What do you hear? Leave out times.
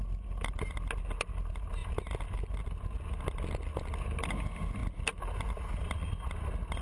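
Steady low rumble of wind buffeting and road vibration picked up by a camera mounted on a moving bicycle, with scattered knocks and rattles from bumps in the pavement.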